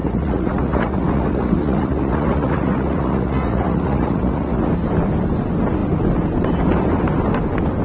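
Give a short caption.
Engine and road noise of a moving vehicle, heard from on board.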